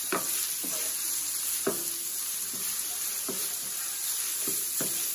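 Seasoned ground beef sizzling on the Blackstone 17-inch E-Series electric griddle as a spatula chops and stirs it, each stroke knocking sharply on the griddle top, irregularly about once or twice a second.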